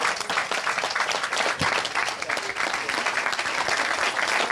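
A crowd applauding: many hands clapping at once in a dense, steady stream.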